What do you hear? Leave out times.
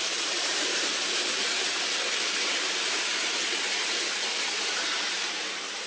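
Model trains running on a model railway layout, giving a steady high hissing rush of small wheels and motors on track.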